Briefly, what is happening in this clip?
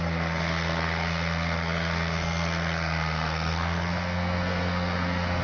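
Fiat 315 tractor's diesel engine running steadily under load as it pulls a subsoiler deep through the soil.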